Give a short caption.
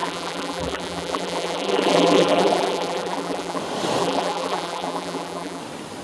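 Sea waves breaking and washing on the beach.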